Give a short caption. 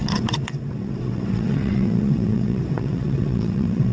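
A few sharp clicks and knocks from a phone being handled as it is turned around.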